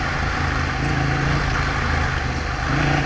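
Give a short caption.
Yamaha Ténéré 700's parallel-twin engine running at low speed on a rough dirt track, the throttle opening and closing a little, with a few brief knocks and rattles as the bike goes over bumps.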